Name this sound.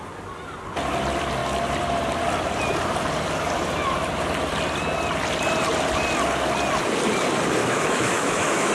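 waves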